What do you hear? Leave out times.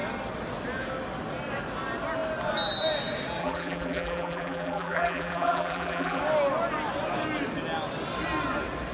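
Overlapping voices of coaches and spectators shouting in an arena during a wrestling bout. A few short, sharp high-pitched sounds cut through.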